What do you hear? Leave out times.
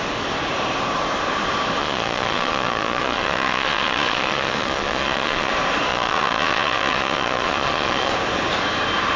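Jet engines of a Boeing 777-300ER (GE90s) running at taxi power.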